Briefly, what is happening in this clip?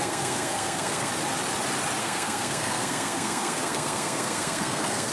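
Steady, unbroken noise of a Super Puma helicopter's turbines and rotor in a hover, heard from inside the cabin at the open hoist door.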